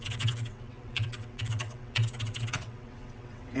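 Typing on a computer keyboard: a run of irregularly spaced keystrokes as a short command is entered.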